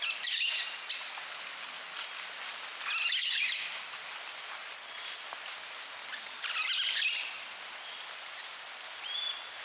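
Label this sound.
parakeet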